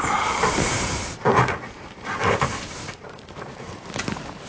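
Rustling and rubbing of the trunk's side carpet and trim as hands work behind the taillight housing, with a few light knocks about one and a half and two and a half seconds in.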